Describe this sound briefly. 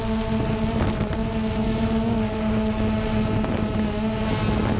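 Xiro Xplorer G quadcopter's motors and propellers whirring steadily in flight.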